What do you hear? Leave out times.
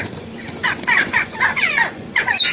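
Crows cawing and mynas calling, many short harsh calls in bouts with a couple of brief lulls.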